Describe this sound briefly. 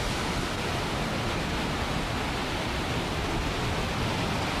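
Peričnik waterfall plunging onto rocks: a steady, heavy rush of falling water, with low rumbling buffets.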